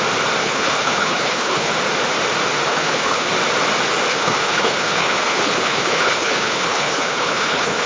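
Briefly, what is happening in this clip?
Steady rain falling on tiled roofs and trees, an even hiss that does not let up.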